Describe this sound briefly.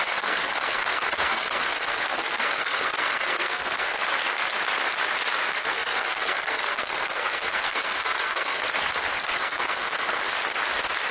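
Theatre audience applauding steadily, a dense, even clatter of many hands clapping.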